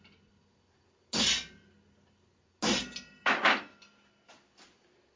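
Hammer striking a blunt-tipped repoussé tool to crease a sheet-steel plate held in a vise. There are four sharp metallic blows with a brief ring, the first two about a second and a half apart and the last two in quick succession, followed by two lighter taps.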